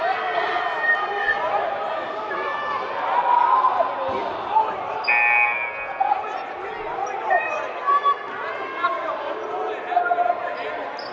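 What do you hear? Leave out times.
Many voices of players and spectators chatting in a gymnasium, with dodgeballs now and then bouncing on the hardwood court.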